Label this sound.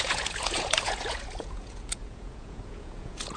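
water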